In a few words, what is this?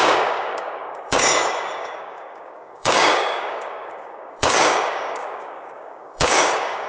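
pistol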